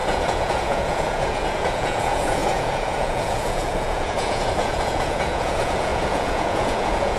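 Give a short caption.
Passenger train carriage running steadily along the track, heard from its window: a continuous rumble of wheels on rail with a few faint clicks scattered through it.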